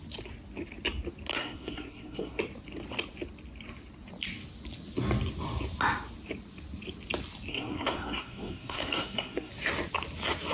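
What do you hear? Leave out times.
A person eating close to the microphone: chewing and crunching bites of spicy noodles, fried sausage and raw onion.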